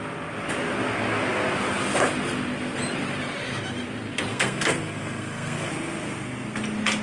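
Sharp clicks and knocks of photocopier parts and panels being handled and fitted, a few scattered and a quick cluster about halfway, over a steady low hum.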